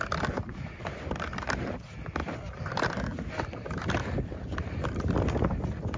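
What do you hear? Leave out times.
Touring skis on climbing skins sliding and scraping over snow in a steady uphill stride, with repeated crunches and clicks from ski poles being planted.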